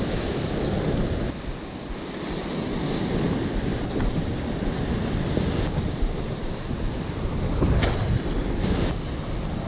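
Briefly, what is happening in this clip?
Ocean surf breaking against a coral rock shelf, a steady rush that swells and eases with the waves, with wind buffeting the microphone.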